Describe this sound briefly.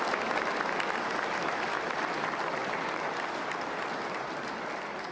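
Large crowd applauding, many hands clapping at once.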